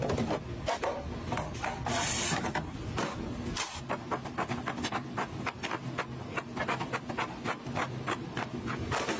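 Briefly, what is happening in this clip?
Apples, and later eggs, being set into clear plastic refrigerator storage bins: a dense, uneven run of knocks and clicks of hard items and plastic against plastic.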